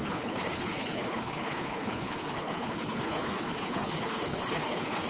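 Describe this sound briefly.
MSR PocketRocket 2 canister stove burning at full flame on an isobutane-propane canister, a steady loud hiss of gas rushing through the burner.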